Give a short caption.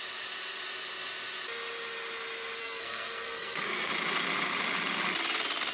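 Metalworking on a steel winch mount.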